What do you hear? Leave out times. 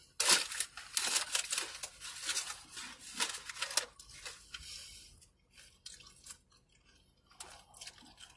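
Close-up crunching and chewing of tortilla chips dipped in queso, coming in bursts of crackling bites with quieter pauses of chewing between them.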